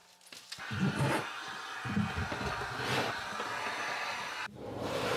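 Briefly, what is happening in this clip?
Shop vacuum running with a steady whine.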